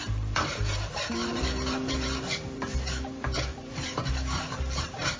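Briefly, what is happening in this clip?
Metal ladle stirring and scraping a thick besan-and-ghee mixture in a metal kadhai.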